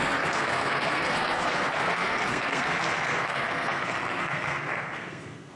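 Applause from members of parliament in the assembly chamber, many hands clapping together, dying away about five seconds in.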